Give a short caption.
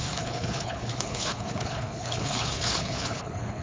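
Plastic zipper bag crinkling as frozen maitake mushrooms are shaken out onto a wooden cutting board, over a steady low kitchen hum.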